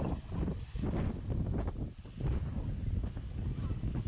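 Wind buffeting the microphone: a loud, gusting low rumble that rises and falls unevenly.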